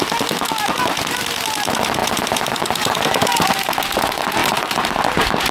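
Paintball markers firing in rapid, continuous strings, several guns shooting at once.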